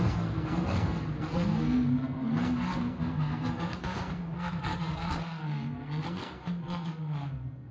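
Car engine revving hard: the revs climb sharply at the start, are held high, rising and falling, and drop away near the end, with repeated sharp cracks throughout.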